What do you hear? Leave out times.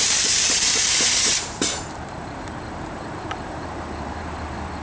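Intelagard Macaw Backpack compressed-air-foam unit discharging pepper-spray foam through its handheld nozzle.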